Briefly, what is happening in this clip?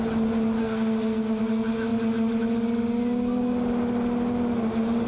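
QAV540G multirotor's electric motors and propellers humming in flight, heard from the onboard camera: a steady hum of a few pitched tones over a hiss.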